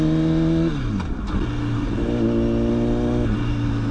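A 2006 Honda CBR1000RR's inline-four, through an aftermarket Jardine exhaust, heard loud from the rider's seat. The pitch climbs slowly for about a second, then the revs drop sharply, hold at a steady lower note, and drop again near the end.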